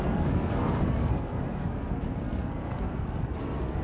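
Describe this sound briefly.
Street traffic noise with a low rumble.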